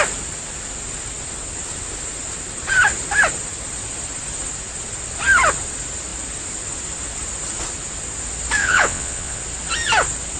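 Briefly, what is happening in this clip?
Red junglefowl rooster calling.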